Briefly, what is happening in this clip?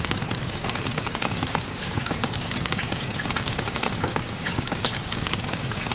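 Fire crackling with frequent small irregular pops over the steady hiss of falling rain.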